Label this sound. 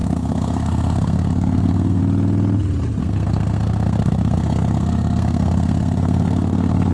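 motorcycle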